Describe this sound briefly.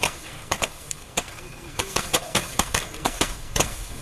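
Ground firework firing an irregular string of sharp, loud bangs and cracks.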